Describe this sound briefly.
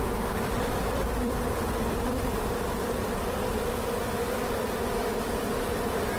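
Honeybees droning steadily, a cluster of them fanning their wings to spread scent that tells the rest of the swarm this is their new home.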